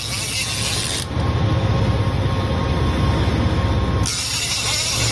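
Big-game lever-drag trolling reel's drag paying out line in two hissing runs, one at the start and another from about two-thirds through, as a hooked amberjack pulls against it. A boat engine hums low underneath.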